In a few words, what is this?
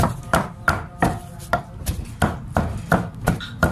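mortar and pestle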